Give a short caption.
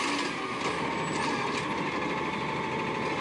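Peterbilt 320 automated side-loader garbage truck working a cart: the engine revs up and down as the hydraulic arm lifts and empties the cart, with a steady hydraulic whine and several sharp knocks and air-brake hisses.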